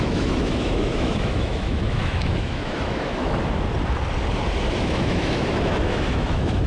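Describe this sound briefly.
Wind buffeting the microphone over waves surging and washing against the jetty rocks.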